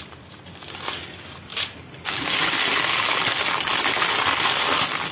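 Small plastic zip-lock bags of diamond-painting drills crinkling as they are handled. A few light clicks come first, then a steady crinkling from about halfway through that lasts a few seconds.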